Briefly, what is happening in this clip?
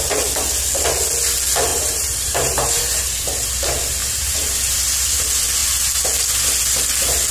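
Grated coconut masala sizzling as it fries in a stainless steel kadai, with a spatula scraping and stirring it against the pan in irregular strokes.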